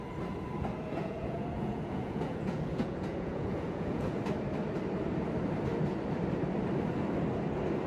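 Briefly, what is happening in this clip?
R188 subway train pulling out of the station. The whine of its electric traction motors rises in stepped tones as it gathers speed, and the running noise grows louder as the cars go past.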